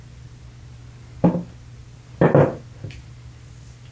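A few short knocks as a painted panel is handled and set down in a plastic tub: one about one and a half seconds in, a louder double knock a second later, and a small tick after it. A faint steady low hum runs underneath.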